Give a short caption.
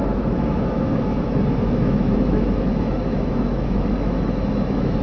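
Metro train running at a station platform: a steady dense rumble of wheels and motors with several held whining tones over it, with no sharp change.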